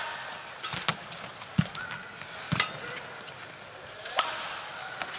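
Badminton rally: sharp cracks of rackets striking the shuttlecock about once a second, with thuds of footfalls and shoes squeaking on the court mat between hits.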